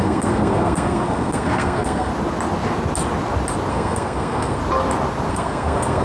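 Golf ball bouncing repeatedly off the face of a golf club, a light sharp click about twice a second.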